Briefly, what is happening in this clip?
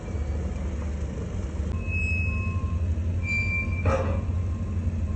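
Steady low rumble of a running engine of heavy machinery.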